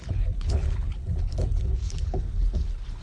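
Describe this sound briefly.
Wind buffeting the microphone on a fishing kayak, a steady low rumble.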